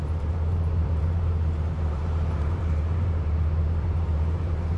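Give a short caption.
Scania N230UD double-decker bus's rear-mounted five-cylinder diesel engine running steadily at cruising speed, heard inside the lower deck as a strong low drone over road noise.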